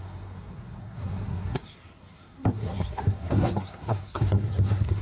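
A steady low hum for about two seconds. Then, after a short lull, a run of irregular heavy thumps and knocks as a Hereford butts and shoves a large tyre against a wooden fence.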